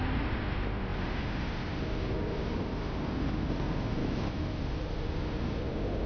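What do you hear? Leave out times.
Vehicle driving noise: a steady low rumble of engine and tyres on a wet road, under a continuous rush of wind on the microphone.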